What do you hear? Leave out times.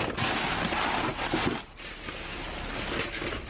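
Plastic trash bags rustling and items knocking and clattering as they are rummaged through in a dumpster, in irregular bursts.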